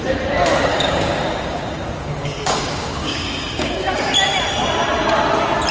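Badminton rackets striking a shuttlecock in a doubles rally: about four sharp hits, one to two seconds apart, with sneakers squeaking on the court mat, all echoing in a large hall.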